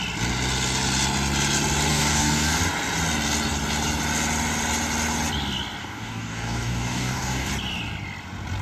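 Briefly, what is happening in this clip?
Turbocharged diesel tractor engine running steadily under heavy load while dragging a soil leveller.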